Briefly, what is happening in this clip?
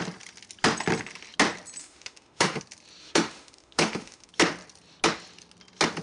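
An iPhone 5c being smashed with a hand tool.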